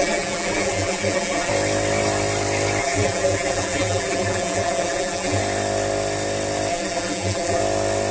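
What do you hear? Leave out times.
Small motorized-bicycle engine running steadily at an even speed.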